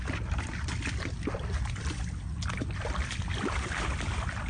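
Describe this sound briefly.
Feet wading through shallow, muddy ditch water in irregular splashing bursts, with leafy branches rustling against the legs.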